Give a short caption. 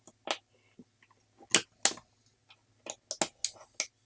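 Irregular sharp clicks and taps of small phone parts (circuit boards, flex-cable connectors, brackets) being set down and pressed into a Samsung Galaxy S25 FE's metal frame during reassembly.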